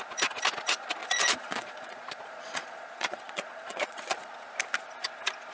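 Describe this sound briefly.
Scattered clicks, taps and light metallic clinks of circuit boards, cable connectors and the sheet-metal chassis of an AV receiver being handled during reassembly.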